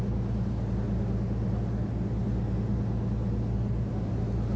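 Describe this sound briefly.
Boat engine running with a steady low drone, heard on board, with water rushing past the hull.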